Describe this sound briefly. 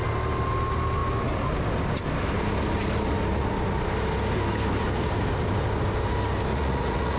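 Single-cylinder four-stroke Honda GX270 engine of a SODI RT10 rental kart running under load, heard onboard.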